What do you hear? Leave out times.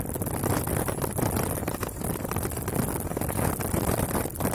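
Steady rumble and rattle of a mountain bike riding over a rough dirt trail, picked up through a handlebar-mounted camera, full of small knocks from the bumps.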